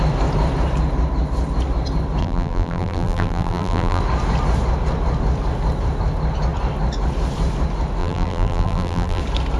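A boat's engine running with a steady low drone.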